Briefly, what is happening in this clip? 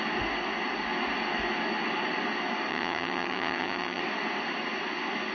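Steady FM receiver hiss from a Yaesu FT-847 with its squelch open on the ISS crossband repeater's 70 cm downlink, with no signal coming through.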